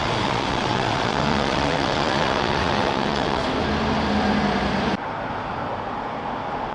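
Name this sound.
truck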